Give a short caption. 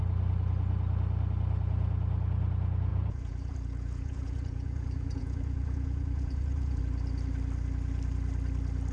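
Narrowboat's diesel engine running steadily at low cruising revs, with an even beat.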